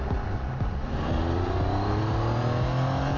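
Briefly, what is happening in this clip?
Triumph Trophy motorcycle engine accelerating.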